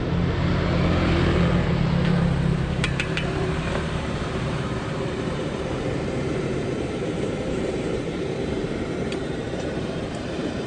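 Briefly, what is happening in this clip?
Steady low rumble of road traffic going by, swelling and easing as vehicles pass.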